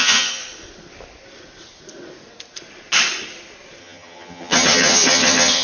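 Airsoft guns firing in rapid full-auto bursts: a burst at the start, a short one about two and a half seconds in, and a longer string of about a second and a half near the end, echoing in the bare rooms.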